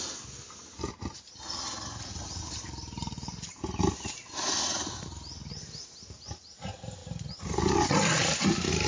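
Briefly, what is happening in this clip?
Leopard growling and snarling in repeated outbursts.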